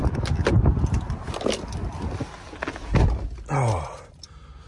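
Ford pickup truck door being opened by its handle, keys jangling and clicks as someone climbs into the cab, then the door slammed shut about two and a half seconds in, the loudest sound; after it the sound turns muffled and quieter, as inside the closed cab.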